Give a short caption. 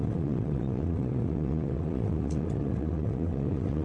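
Steady low roar of an Airbus A320-216's CFM56 engines and the rushing air, heard from inside the passenger cabin.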